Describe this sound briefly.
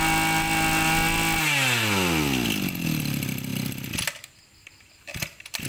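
Small 26 cc two-stroke brush cutter engine, a Robin, starts on the pull cord and idles.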